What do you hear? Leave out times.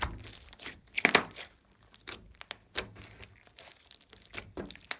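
Hands pressing, squeezing and folding a large lump of glossy slime mixed with clay, giving sticky crackling and popping.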